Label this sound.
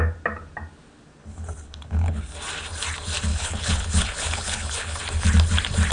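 spatula mixing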